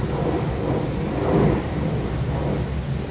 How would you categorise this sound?
Sound effects > Vehicles